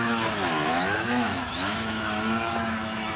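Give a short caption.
Electric motor and propeller of a small Twisted Hobbys Crack Yak foam aerobatic RC plane hovering.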